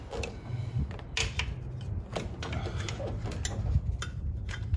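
Metal parts and tools being handled in an engine bay: scattered, irregular light clicks and clinks, with one sharper knock about one and a half seconds in.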